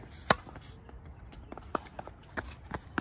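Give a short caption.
Tennis balls struck by racquets and bouncing on an outdoor hard court during a baseline rally.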